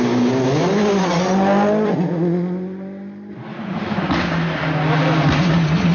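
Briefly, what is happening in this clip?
Rally cars on a closed special stage, engines revving hard up and down through the corners with quick gear changes and some tyre squeal; one is a Citroën Xsara WRC with its turbocharged four-cylinder.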